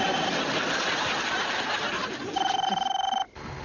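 Telephone ringing: two ring bursts about two seconds apart, each about a second long with a fast warble. The second ring cuts off short.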